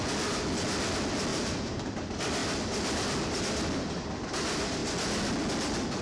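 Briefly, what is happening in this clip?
Freight train autorack cars rolling past close by: a loud, steady rumble and clatter of steel wheels on the rails, with regular clacks as the trucks pass.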